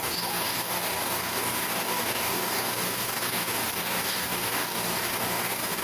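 Steady loud engine-room machinery noise from running tugboat plant, an even hiss over a low hum. The highest part of the hiss drops away suddenly near the end.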